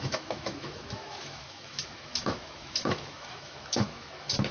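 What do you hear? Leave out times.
Stainless steel mesh strainer tapped and knocked against a basin while sifting superworm bedding.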